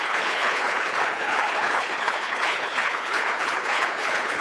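A large audience applauding steadily, a dense patter of many hands clapping at once.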